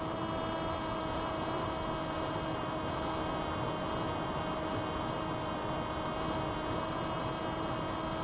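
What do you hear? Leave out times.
C1 Chaser flying wing's electric motor and propeller running at a steady cruise, heard from on board as an even, unchanging whine over a haze of wind noise.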